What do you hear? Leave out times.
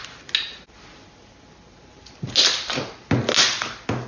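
Sticky glitter slime being stirred, pressed and kneaded by hand, giving a string of sharp wet pops and clicks, about a dozen spread unevenly, several coming in quick bunches.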